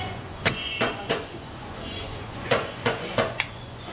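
Heavy butcher's knife chopping goat meat on a wooden log chopping block: a string of sharp, irregular chops, the loudest near the end.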